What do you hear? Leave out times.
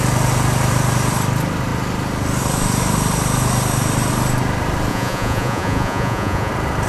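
City street road works: a steady low engine hum under a constant wash of traffic noise.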